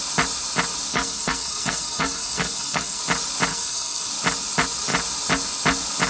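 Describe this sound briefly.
Steady hiss.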